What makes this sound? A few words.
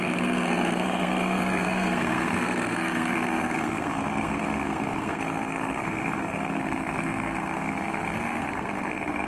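model airplane engine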